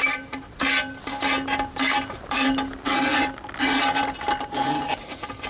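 Electrical cable being fed and pulled through a hollow aluminum lamppost, scraping against the metal in repeated strokes about twice a second.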